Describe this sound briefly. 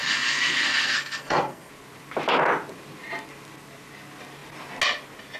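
Stained-glass bench work.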